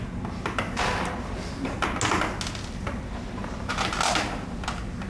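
Plastic ball-and-stick molecular model pieces clicking and rattling in scattered bursts as atoms and bonds are pushed together and pulled apart by hand.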